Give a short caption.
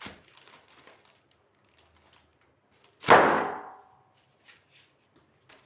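Foil letter balloons bursting under a stamping foot: four loud, sharp bangs spread through the stretch, with smaller crackles and rustles of the foil in between.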